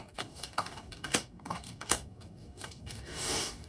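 Tarot cards being shuffled and handled: a run of light, irregular clicks and taps, with a short swish of cards sliding about three and a half seconds in.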